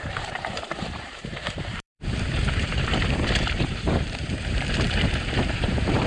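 Mountain bike rolling over rough ground, tyres rumbling and the bike rattling, with wind buffeting the microphone. The sound drops out for a moment about two seconds in and comes back louder.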